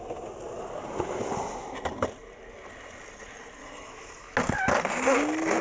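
Skateboard wheels rolling steadily over pavement with a couple of sharp clacks, then a run of loud clattering knocks near the end. The sound cuts off suddenly.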